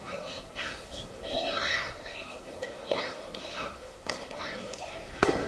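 High-pitched children's voices calling and shouting in the background. A few sharp knocks cut through them, the loudest about five seconds in.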